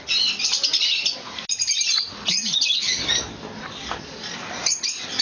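Many small parrots calling together, a dense chatter of short, shrill squawks and chirps overlapping one another.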